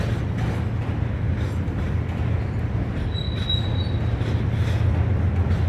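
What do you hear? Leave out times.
Freight train and Norfolk Southern diesel locomotives moving through a rail yard.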